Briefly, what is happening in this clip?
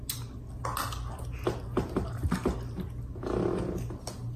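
A person chewing food, with scattered small clicks and taps from eating, over a steady low hum.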